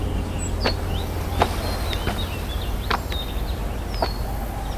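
Footsteps on grass and stones, heard as a few irregular sharp steps, with small birds chirping briefly at a high pitch over a steady low rumble of outdoor ambience.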